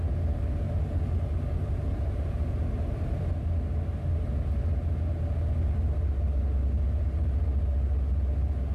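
Strong wind buffeting the microphone over the steady low rumble of a ship under way through rough sea.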